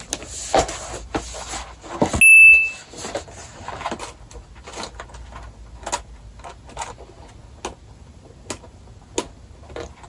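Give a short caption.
Handling of a large photobook and plastic packaging: pages turning and rustling, with scattered light clicks and plastic crinkling.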